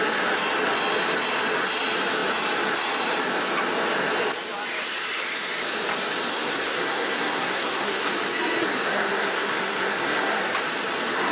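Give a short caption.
CDH-210F-2 handkerchief tissue paper machine line running.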